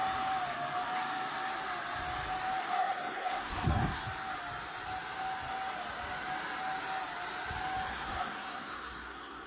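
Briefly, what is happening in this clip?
Handheld electric paint spray gun running with a steady whine and hiss as it sprays paint.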